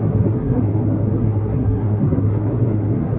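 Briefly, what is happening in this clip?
Steady airliner cabin drone from the engines and airflow, a low rumble with a constant hum. Under it, hands rub softly over a paper napkin on the tray table.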